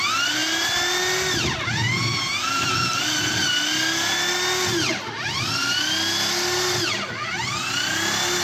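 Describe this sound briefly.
Corded electric drill boring a hole through a wooden pole.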